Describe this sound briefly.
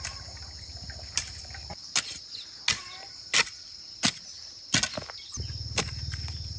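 Steady high-pitched insect chorus of crickets.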